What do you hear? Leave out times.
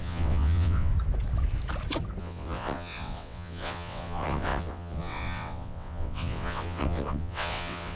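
Wind buffeting the microphone and water slapping against the hull of a jet ski, a dense low rumble with scattered short clicks and knocks.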